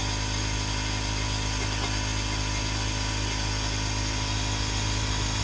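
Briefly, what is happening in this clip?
Gasoline burner of a home-built Tesla turbine combustion system firing steadily on atomized liquid fuel, with its air compressor running: a loud, even rushing noise with a constant hum underneath and no change in level.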